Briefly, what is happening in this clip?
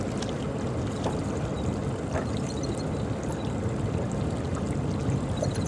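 Steady wash of water around a small fishing boat on a river.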